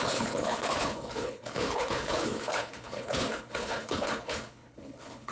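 A puppy paws at a hard plastic ball-in-track puzzle toy, and the plastic knocks and rattles against a laminate floor in a run of irregular clicks and knocks. There are a few louder knocks about one and a half and three seconds in.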